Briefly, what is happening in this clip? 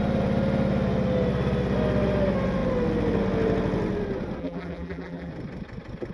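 Tractor engine running steadily while it pushes a grader blade through snow.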